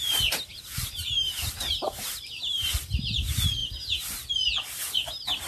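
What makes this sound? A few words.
chick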